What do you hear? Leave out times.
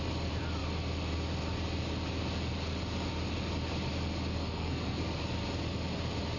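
Single-engine Piper's piston engine and propeller droning steadily, heard inside the cabin.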